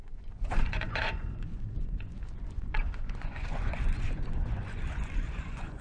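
Wind rumbling on the microphone and water lapping at a bass boat's hull, with a few sharp knocks about a second in, around three seconds and near the end.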